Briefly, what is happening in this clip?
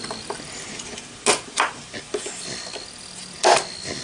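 Scattered sharp knocks and clicks of a hand tool working a small wooden piece.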